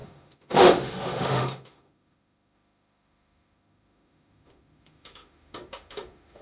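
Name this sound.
socket wrench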